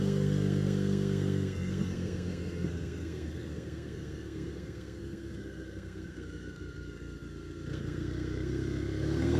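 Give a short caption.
Motorcycle engine heard through a microphone inside the rider's full-face helmet.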